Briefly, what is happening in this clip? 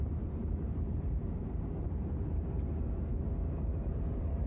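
Road and engine noise heard from inside a vehicle cabin at freeway speed: a steady low rumble.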